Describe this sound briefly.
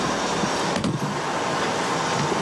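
Steady, even rushing of ventilation and machinery noise, heavy with tape hiss.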